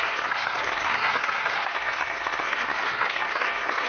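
Audience applauding after a stand-up punchline: many hands clapping in a dense, steady wash.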